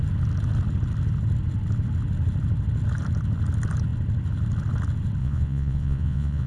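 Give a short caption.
A vehicle engine running steadily on the move, a constant loud low rumble with a few brief faint higher sounds over it.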